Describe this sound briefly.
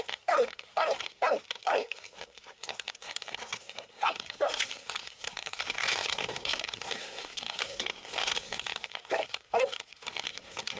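Doberman barking close to the microphone.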